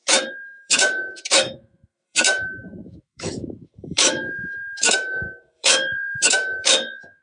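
Electric PTO clutch on a Cub Cadet HDS 2135 riding mower clicking about nine times, sharp metallic clicks with a short ring, as the magnet pulls in and releases the clutch plate each time the PTO is switched. The audible click is a sign that the PTO clutch itself is working.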